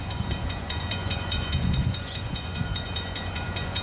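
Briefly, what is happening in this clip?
Approaching Norfolk Southern train in the distance: the locomotive horn sounds over a low rumble.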